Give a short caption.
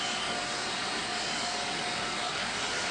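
Drip irrigation tape extrusion line running: a steady, loud machine drone with a constant high-pitched whine held through it.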